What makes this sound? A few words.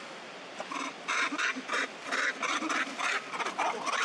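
monkey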